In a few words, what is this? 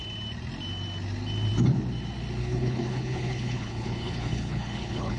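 backhoe loader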